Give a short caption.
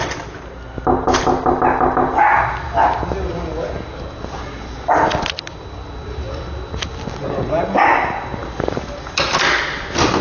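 A dog barking.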